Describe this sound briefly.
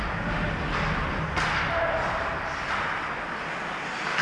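Ice hockey play in a rink.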